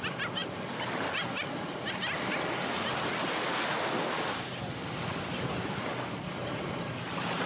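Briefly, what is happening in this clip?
Small sea waves washing onto a beach.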